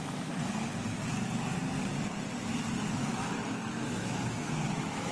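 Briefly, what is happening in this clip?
Engines of several demolition derby cars running and revving in a loud, steady din, their pitch rising and falling.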